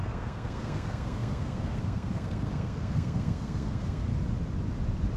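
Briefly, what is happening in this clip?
Wind buffeting the microphone, with a heavy low rumble, over surf breaking on a pebble beach.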